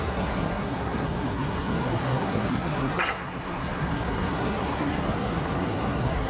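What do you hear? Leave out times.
Steady city street traffic noise.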